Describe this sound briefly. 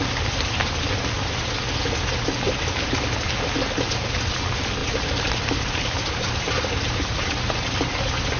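Steady recorded water ambience of rain and trickling water: an even hiss with scattered faint drop-like ticks, the masking track of a subliminal audio.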